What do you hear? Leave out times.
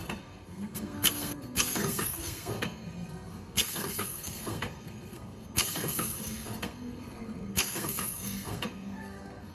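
FBVFFS-300Y vertical form fill seal packing machine running.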